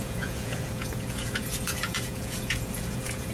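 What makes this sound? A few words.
plastic toy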